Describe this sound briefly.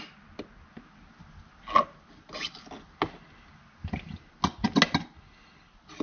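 Turkey baster sucking leftover hydrostatic oil out of a Tuff Torq K46 transaxle housing: many short, irregular sucking and squirting noises as the bulb is squeezed and released.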